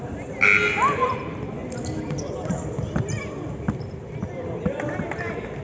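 Sounds of a youth basketball game on a court: a loud, short, high-pitched squeal about half a second in, then a basketball bouncing on the floor with scattered knocks under players' and spectators' voices.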